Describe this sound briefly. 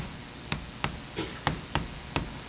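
Chalk tapping and knocking on a blackboard as a formula is written.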